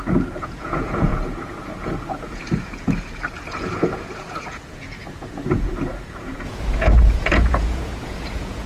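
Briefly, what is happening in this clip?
Stealth Profisha 475 fishing kayak being paddled.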